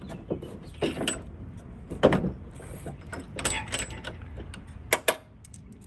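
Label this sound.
van door panel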